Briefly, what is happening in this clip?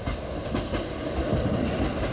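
KiHa 85 series diesel multiple unit running past.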